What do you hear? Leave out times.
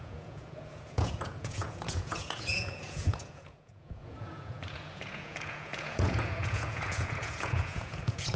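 Table tennis rallies: the plastic ball clicking off the bats and the table in quick back-and-forth exchanges, point after point, with a few loud sharp hits standing out.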